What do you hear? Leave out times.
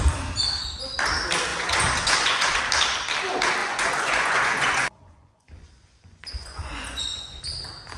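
Table tennis ball hitting bats and table in rallies, short high pings one after another.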